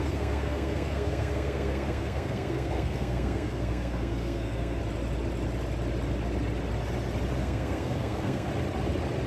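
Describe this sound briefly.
Bus engine and road noise heard from inside the cabin while driving a winding hill road.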